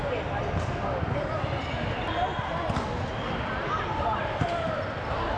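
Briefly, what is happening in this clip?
Gym-hall din of many voices echoing in a large room, with volleyballs being hit and bouncing on the hardwood floor and brief high squeaks of athletic shoes on the court now and then.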